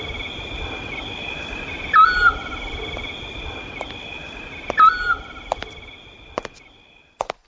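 Eurasian scops owl giving its short single-note whistle twice, a few seconds apart, over a steady chorus of night insects. The ambience fades out near the end, and a few sharp knocks follow.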